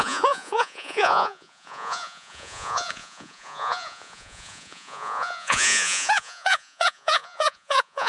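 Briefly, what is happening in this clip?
Geese honking over and over.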